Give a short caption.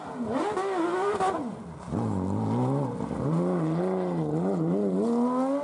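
Porsche 911 GT3 rally car's flat-six engine revving hard, its pitch climbing and dropping repeatedly through gear changes and lifts, with tyre squeal as the car slides through a tarmac corner.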